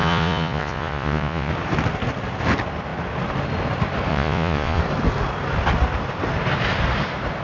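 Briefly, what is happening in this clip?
Steady outdoor road-traffic background.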